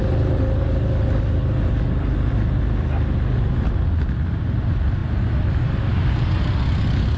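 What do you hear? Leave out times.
Motorbike engine running under way, with wind and road noise rushing over the microphone; the engine note shifts as the bike slows and picks up speed.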